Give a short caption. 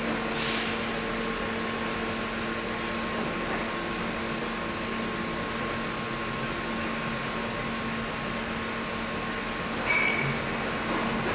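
Automated gluing machine running: a steady mechanical hum from its motors.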